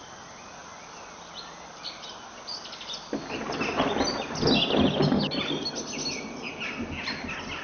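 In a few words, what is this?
birds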